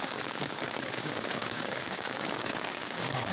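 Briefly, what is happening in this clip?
Heavy rain falling steadily, with many close raindrops landing as sharp individual ticks.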